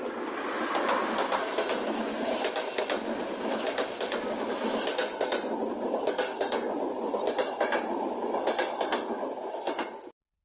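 Electric-hauled passenger train passing close: a steady rushing noise from the wheels and running gear, with the wheels clattering over rail joints in quick groups of clicks. The sound cuts off abruptly near the end.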